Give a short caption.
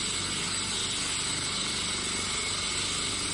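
Leonardo AW139 helicopter running on the ground with its twin turboshaft engines and main rotor turning, a steady low hum with a thin high turbine whine over it, holding an even level throughout.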